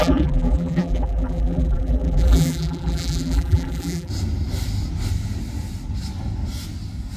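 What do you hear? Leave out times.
1887 Krauss steam tram locomotive moving slowly along the track, its engine running with a low rumble.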